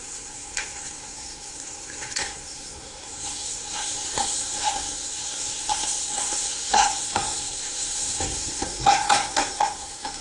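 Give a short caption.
Onion-tomato masala frying with a steady sizzle in a pan while a spatula stirs and scrapes through it. Several sharper knocks of the spatula against the pan come late on.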